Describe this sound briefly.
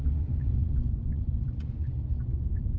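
Car cabin noise while driving: a steady low rumble of engine and road.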